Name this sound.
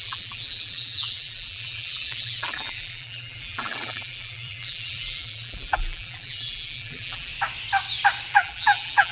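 turkey call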